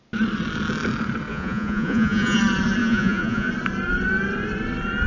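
Electric race car (EVSR) accelerating from near standstill, its drivetrain whine rising slowly in pitch as speed builds, over a steady low hum and road noise. The sound starts abruptly under half a second in, and there is a single sharp click a little after the middle.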